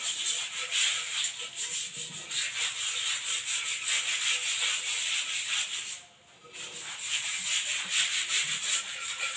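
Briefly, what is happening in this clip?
Rapid, scratchy hand scrubbing on the rough surface of cement planter pots, cleaning them.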